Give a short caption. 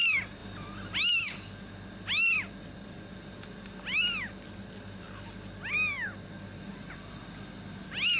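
Kitten mewing.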